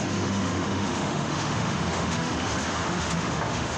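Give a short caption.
Steady low rumble and hiss of indoor background noise, even and unbroken, with no distinct events.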